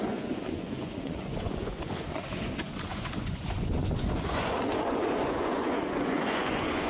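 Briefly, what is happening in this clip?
Wind rushing over an action camera's microphone and a snowboard hissing and scraping over snow while riding downhill.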